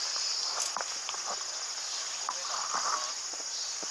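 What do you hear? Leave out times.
A steady, high-pitched insect chorus, with scattered sharp clicks and light rustles of footsteps moving through undergrowth.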